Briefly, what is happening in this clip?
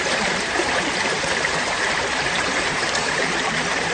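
Shallow creek water running steadily over rocks, with a few small clicks.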